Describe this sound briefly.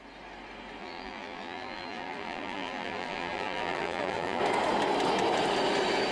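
A vehicle passing by.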